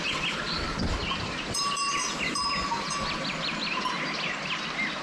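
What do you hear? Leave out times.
Many small birds chirping and singing in the early morning.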